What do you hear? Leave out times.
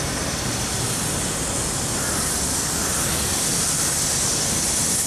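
Steam locomotive C58 239 moving slowly, a steady hiss of steam over a low rumble.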